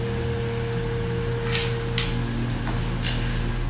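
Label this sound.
hair crimper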